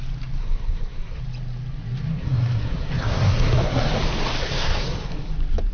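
A 4x4 truck's engine running steadily while driving on snowy trail, with a surge of rushing noise about three seconds in.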